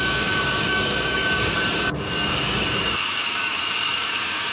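Electric food processor running steadily with a motor whine, its blade grinding a chicken, cream and herb mixture into a fine paste. The sound breaks off abruptly about two seconds in and resumes with less low rumble.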